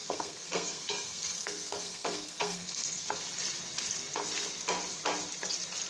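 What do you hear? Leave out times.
Sliced onions frying in hot oil with ginger-garlic paste in a non-stick pan, sizzling steadily. A wooden spatula stirs them, scraping and knocking against the pan in repeated short strokes.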